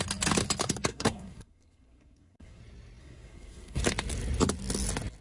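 A car tyre slowly crushing a hollow plastic ball toy in a mesh net gives a dense crackle of snapping plastic for about a second and a half. After a short lull, a second burst of crunching and cracking comes as the tyre rolls over a pile of woven decorative balls.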